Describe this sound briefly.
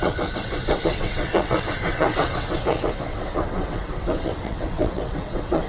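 GWR 57xx-class pannier tank steam locomotive No. 7714 working hard, its chimney exhaust beating in a rapid steady rhythm.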